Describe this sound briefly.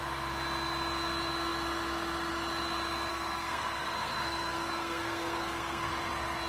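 Mastercraft heat gun running steadily, a constant fan whine over a rush of hot air, as it heats an aftermarket headlight's seal to soften it for prying the lens off.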